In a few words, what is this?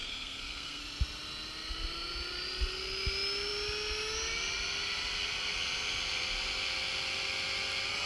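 RC helicopter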